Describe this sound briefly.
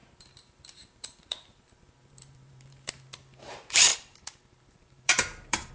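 Tool work on the engine shroud of a Briggs & Stratton lawn mower engine as it is taken off: irregular metallic clicks and rattles.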